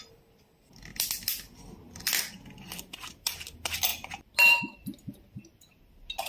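Screw cap being twisted off a small glass liquor bottle, a string of sharp clicks with a louder ringing glass clink about four and a half seconds in, then clear baijiu pouring out of the bottle in a steady splashing stream near the end.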